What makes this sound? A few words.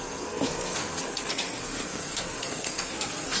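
kitten paws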